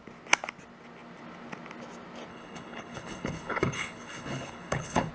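Cardboard box being opened and handled by hand: two sharp taps near the start, then short bouts of cardboard scraping and rubbing toward the end.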